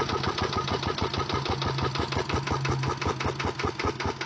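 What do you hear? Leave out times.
A single-cylinder diesel generator engine running with its exhaust fed through a large loudspeaker horn, giving a fast, even chugging.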